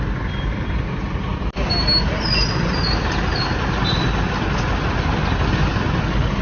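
Vehicle engines running with a steady low rumble, heard from inside a car's cabin, with a few short high squeaks or beeps about one and a half to three and a half seconds in.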